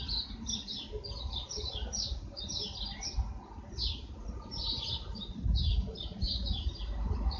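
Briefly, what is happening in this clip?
Small garden birds chirping, a dense run of short, high notes in quick succession, over a low rumble.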